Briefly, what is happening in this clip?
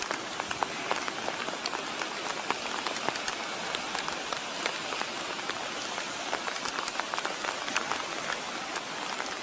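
Light rain pattering steadily: an even hiss dense with small ticks.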